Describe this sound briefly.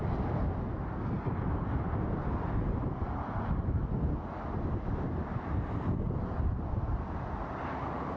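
Road traffic: lorries and cars driving past, their engine and tyre noise swelling and fading as each goes by, over a constant low rumble of wind on the microphone.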